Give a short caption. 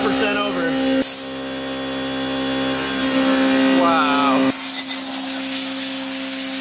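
Haas CNC mill running a carbide roughing end mill through 1018 steel: a steady machine whine made of several pitched tones.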